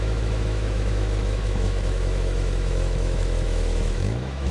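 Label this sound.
truck exhaust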